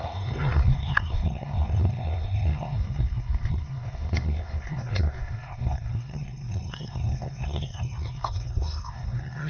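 A macaque eating a ripe mango, with faint scattered clicks of chewing and biting, over a low steady rumble and a constant high-pitched whine. Faint short bird calls come and go.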